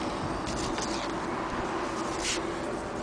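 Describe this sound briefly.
Scattered light clicks and taps of hands handling the metal bed plates of an antique Singer 28K hand-crank sewing machine.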